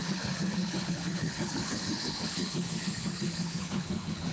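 Small tank steam locomotive working past at low speed, its exhaust chuffing in quick, even beats.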